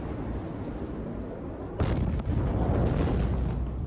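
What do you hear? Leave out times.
A steady noisy rumble.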